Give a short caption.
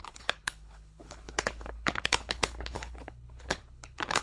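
Close-up crinkling and crackling of plastic being handled.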